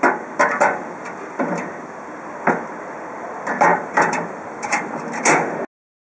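Aerosol spray cans being put into and taken out of metal wall holders. There are about a dozen sharp, irregular metallic clicks and clanks as the cans knock against the holders and their hinged clamp bars snap shut.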